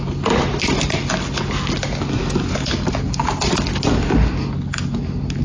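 Irregular light plastic clicks and taps as the small plastic hinge clip of a refrigerator door flipper assembly is handled and worked into its slot on the door, the sharpest click about half a second in.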